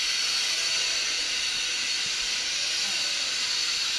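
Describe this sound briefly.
Corded stick vacuum cleaner running steadily on carpet: a constant rush of air with a steady high-pitched motor whine.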